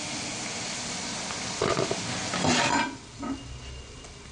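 Cauliflower pakoda pieces sizzling in hot oil, with a metal slotted spoon striking the pan twice. The sizzle drops away about three seconds in.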